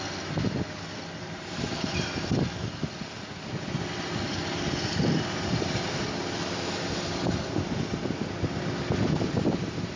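Bulk carrier's deck cranes working coal grabs, with a steady machinery hum and rush, while wind buffets the microphone in irregular low gusts.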